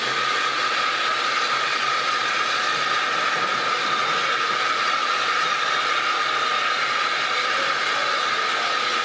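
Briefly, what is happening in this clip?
SE&CR steam locomotive standing with steam hissing steadily, a faint steady tone running through the hiss.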